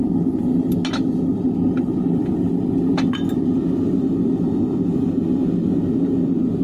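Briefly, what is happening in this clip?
Metal tongs and a metal ingot mould clinking against each other and a steel plate as the mould is upended to knock out a freshly cast copper ingot.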